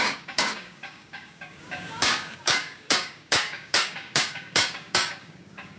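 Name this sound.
hammer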